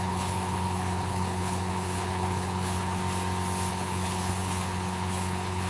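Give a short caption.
Aerosol spray paint can hissing in a run of short bursts as paint is sprayed onto a statue, over a steady low hum.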